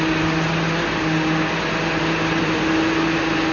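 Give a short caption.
Truck-mounted concrete conveyor running steadily while it feeds concrete down its chute: a loud, even engine and machinery hum whose pitch wavers slightly, over a rushing noise.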